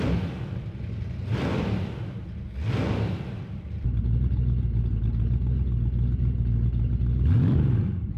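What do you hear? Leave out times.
Rebuilt Pontiac 389 V8 with Tri-Power triple two-barrel carburetors running on an engine test stand.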